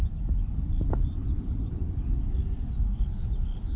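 Outdoor wind rumble on the microphone, with small birds chirping faintly and a single sharp click about a second in.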